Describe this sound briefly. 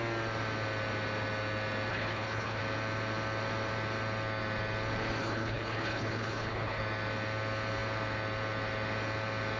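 Electric motor and propeller of a flying wing in flight, heard from on board: a steady droning hum made of several tones.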